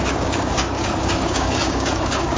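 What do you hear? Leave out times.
Tractor-drawn potato harvester working: a steady tractor engine hum under the running harvester.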